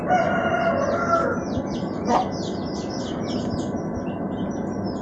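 Birds chirping rapidly over a steady background noise, with a chicken calling for about a second near the start.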